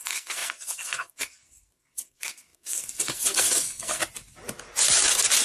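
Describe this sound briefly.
A run of close-miked household handling sounds: short taps and rustles.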